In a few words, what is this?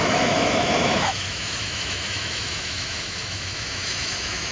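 black powder fuse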